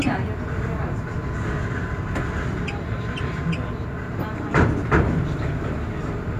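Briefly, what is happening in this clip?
Tram rolling slowly, heard from the driver's cab: a steady low rumble and hum of the running gear and electrics.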